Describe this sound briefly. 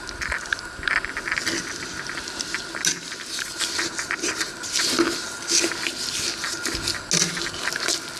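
A metal spoon stirring sugar into fruit in a stainless steel pot: gritty scraping and crunching of the sugar, with a few sharp clinks of the spoon against the pot.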